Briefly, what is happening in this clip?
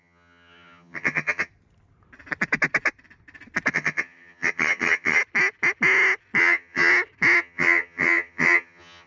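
Duck call blown in fast strings of loud, evenly spaced quacks: several short runs.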